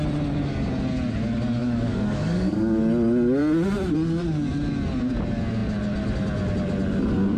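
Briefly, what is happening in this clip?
Small youth motocross bike's engine, heard from a camera mounted on the bike, revving hard through the corners and straights of a dirt track.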